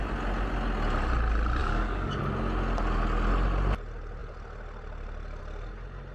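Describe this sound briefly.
Pickup truck with a slide-in camper, engine running as it drives slowly along a rutted dirt track.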